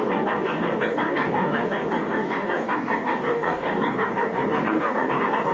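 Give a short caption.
Model train running on a layout: a steady mechanical whir with fast, even ticking.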